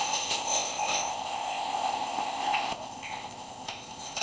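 Spoon stirring cornstarch and water in a ceramic bowl with a few light clinks, over a soft sizzle from an electric skillet of tofu in sauce; the stirring stops about three seconds in.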